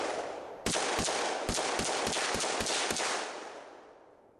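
A rapid string of about nine semi-automatic shots from a Stag Arms AR-15 rifle, about three a second, starting about a second in. Each shot rings out in a long echo, and the echo fades away over the last second or so.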